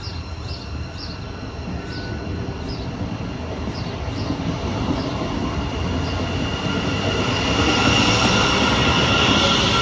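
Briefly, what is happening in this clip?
DB regional electric multiple-unit train pulling out and running past the platform.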